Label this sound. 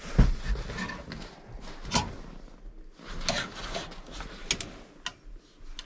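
clothes hangers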